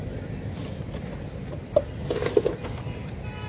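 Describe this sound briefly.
Things being handled on a wooden boat's deck boards.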